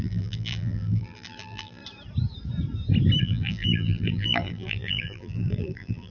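Outdoor ambience: an irregular low rumble of wind on the microphone, with small birds chirping in quick repeated notes through the middle, and a few sharp clicks.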